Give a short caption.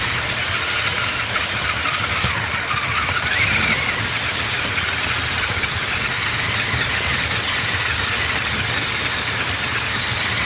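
Scale RC rock crawler's electric motor and gear drivetrain whining as it drives, the whine wavering with the throttle.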